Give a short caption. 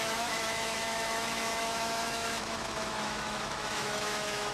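A Honda Challenge race car's four-cylinder engine heard from inside the cockpit, running at high revs through a lap.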